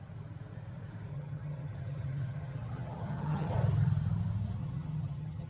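A motor vehicle passing: a steady low engine hum swells louder to a peak about three and a half seconds in, then fades away.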